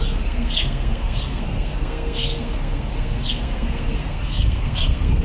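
Bird chirping: short, high, falling chirps repeated about once a second, over a low background rumble.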